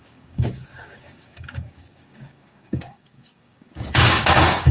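A few faint knocks, then about four seconds in a loud rustling scrape close to the microphone, as things are handled right by it.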